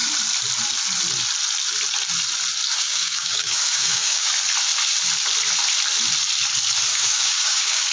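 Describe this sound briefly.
Koi fish (climbing perch) frying in hot mustard oil in a kadai: a loud, steady sizzle of bubbling oil.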